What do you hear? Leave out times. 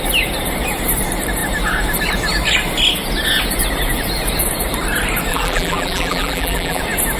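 Wild ambience of insects trilling and buzzing with small birds chirping: many short chirps and rapid ticking trills over a steady background hiss.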